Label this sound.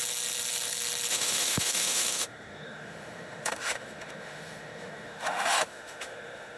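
welder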